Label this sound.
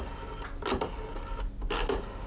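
telephone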